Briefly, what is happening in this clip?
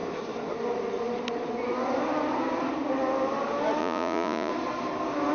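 Legends race cars' Yamaha motorcycle engines racing round a street circuit, several engines at once revving and changing pitch through gears and corners.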